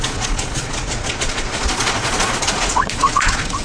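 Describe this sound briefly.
Cereal rings pouring from a plastic container into a clay bowl: a dense run of small clicks and patters.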